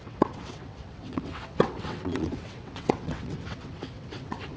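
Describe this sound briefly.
Tennis rally on a clay court.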